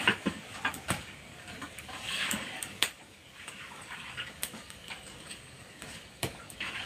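Metal spatula and wire strainer tapping and scraping on a wok as puffed kerupuk crackers are lifted out of the frying oil. There are a handful of separate sharp clinks spread through, with short hissing patches between them.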